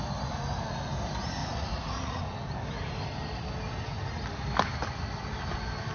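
Steady low outdoor background rumble, with faint high chirps about one and a half seconds in and a single sharp click about four and a half seconds in.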